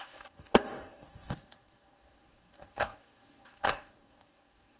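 Kitchen handling sounds: about five sharp clicks and knocks as a paper bag is handled and bananas are put into a ceramic bowl on a kitchen scale, the loudest about three-quarters of a second in.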